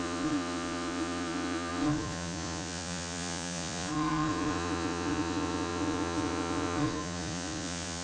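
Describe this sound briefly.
Kennametal 7792 high-feed shell mill plunge-milling steel on a Doosan NHM 6300 horizontal mill.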